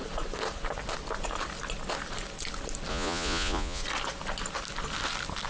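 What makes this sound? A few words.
chewing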